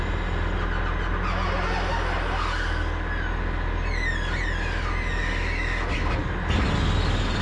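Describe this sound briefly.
Diesel engine of a heavy rotator tow truck running steadily to drive the boom's hydraulics as it lifts a trailer, with a faint wavering high whine above the engine.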